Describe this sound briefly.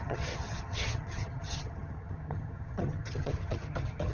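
Handling noise as the stain can and applicator are picked up and moved on the wooden deck.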